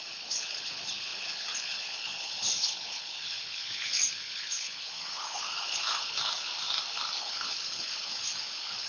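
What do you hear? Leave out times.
Makita 9032 electric finger belt sander running, its narrow sanding belt hissing steadily against carved wood as it cuts fine detail lines, with a faint high whine and a few short scrapes as the belt touches the surface.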